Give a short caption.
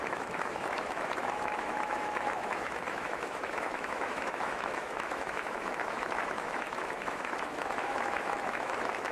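Audience applauding, steady and sustained.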